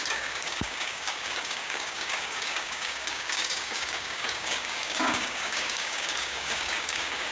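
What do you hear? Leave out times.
Heavy stormy rain falling on pavement and road.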